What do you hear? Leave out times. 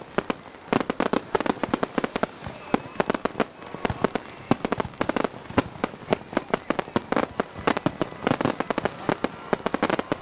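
Fireworks display firing in quick succession: a dense run of bangs and crackles from aerial shells and ground-launched mines.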